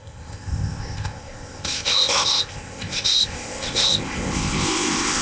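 Hand file rasping back and forth on a tubular key, cutting a notch down to a pin's depth. Louder and sharper strokes come in from about one and a half seconds in.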